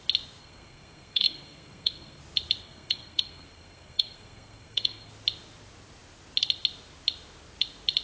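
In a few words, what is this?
Geiger counter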